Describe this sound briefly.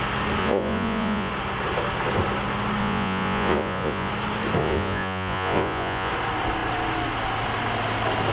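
Heavy earthmoving machine's diesel engine running steadily.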